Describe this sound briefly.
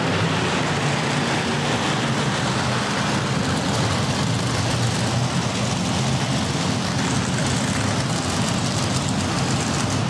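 Monster trucks' supercharged V8 engines running loud and unbroken, echoing around an indoor arena.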